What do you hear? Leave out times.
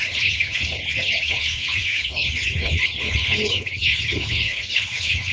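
Young chickens peeping without a break in quick, high chirps.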